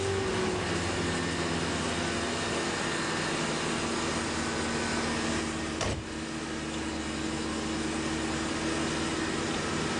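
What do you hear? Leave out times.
Rebuilt Mazda 12A two-rotor rotary engine of a 1984 RX-7 running steadily at a fast idle with the choke pulled, just after starting, heard from inside the cabin.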